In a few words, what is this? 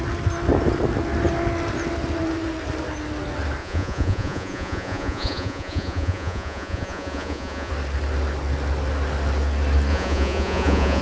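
motor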